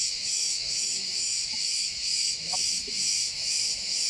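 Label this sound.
cicada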